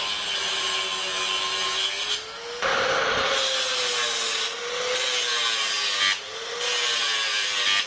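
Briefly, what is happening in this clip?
Angle grinder cutting through the steel wire frame of a shopping cart.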